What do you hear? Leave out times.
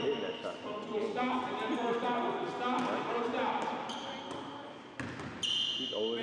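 Basketballs bouncing on a hardwood gym floor amid indistinct voices, echoing in a large hall.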